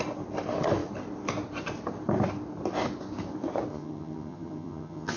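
Cardboard box being handled: light knocks and scrapes as its flaps are folded shut and the box is turned over and stood on the table.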